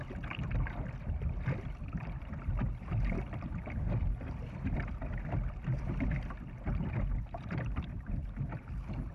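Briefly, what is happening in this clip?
Kayak paddling: a double-bladed paddle dipping into the river, stroke after stroke, with splashing and water washing along the hull.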